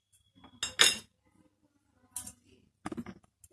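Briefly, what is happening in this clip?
Stainless steel kitchen utensils clinking and knocking against each other and the counter: a scattering of separate clicks and clinks.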